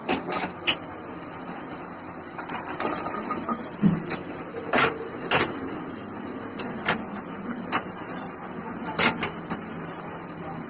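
Utensil clatter on a metal karahi: about a dozen irregular sharp knocks and clinks, the loudest about four and a half seconds in, over a faint steady hiss.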